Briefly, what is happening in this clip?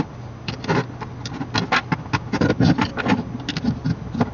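Aluminium plates and small gear assemblies clinking and knocking as they are handled and set down on a wooden desk: irregular sharp clicks and taps. A faint steady low hum runs underneath.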